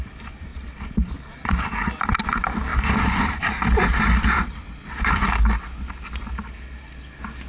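Wind and road noise on a bicycle-mounted camera while riding, with a cluster of knocks and rattles about one and a half seconds in and another short burst a little after the middle.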